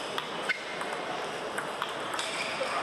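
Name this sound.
table tennis ball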